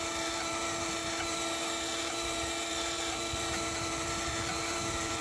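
Imarflex Super Blender motor running steadily with its glass jar empty, with a faint tick about once a second.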